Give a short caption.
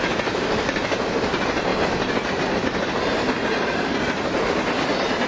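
Freight train of covered hopper cars passing close by at speed, a loud, steady rumble and rattle of wheels and cars on the rails.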